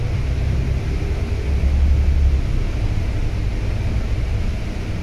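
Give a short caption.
Volvo B9TL double-decker bus's six-cylinder diesel engine running while the bus drives, with road noise.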